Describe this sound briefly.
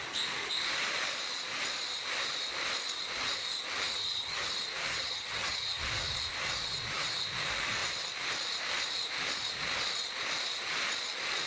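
Angle grinder with a turbo diamond blade cutting grooves into a cement-rendered concrete floor.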